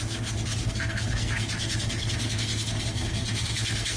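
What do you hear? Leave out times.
Hands rummaging through a plastic box of acrylic paint tubes and brushes: on-and-off rustling and rubbing, with a few sharp clicks of tubes knocking together, over a faint steady low hum.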